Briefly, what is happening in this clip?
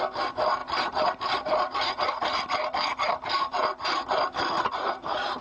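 Hand-cleaning a corroded 2-inch quad videotape reel. Light brush strokes come first.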